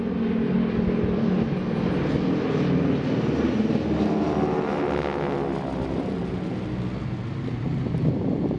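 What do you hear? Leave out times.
Four North American T-6 Texans, with Pratt & Whitney R-1340 radial engines, flying over in formation.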